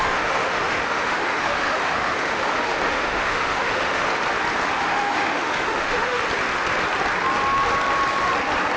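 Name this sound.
applause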